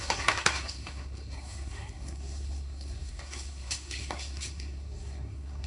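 Metal prong collar links clicking and clinking as the collar is handled and fastened around a dog's neck, a few scattered clicks with the sharpest about half a second in, over a steady low hum.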